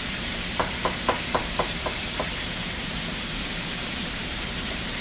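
Knife chopping through an onion onto a plastic cutting board: about seven quick taps, three or four a second, in the first half. Under it, the steady sizzle of chicken thighs searing in olive oil.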